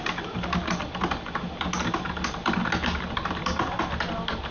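Computer keyboard typing: an irregular run of clicking keystrokes, several a second.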